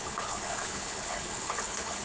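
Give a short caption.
A spatula stirring and scraping a thick sambal of fried tempeh with chicken liver and gizzard in a wok, knocking against the pan at irregular moments over a steady sizzle.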